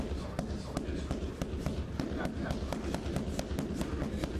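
Eskrima stick striking a freestanding padded heavy bag in a rapid, steady volley of sharp smacks, about four or five a second, over a low rumble.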